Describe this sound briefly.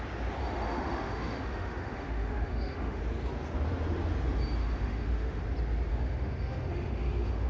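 Huanghai DD6181S03 articulated city bus running, with street traffic around it.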